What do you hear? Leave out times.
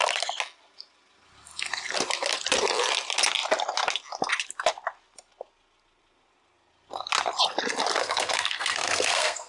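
Car tyre rolling over and crushing small plastic toys and plastic tubs of slime.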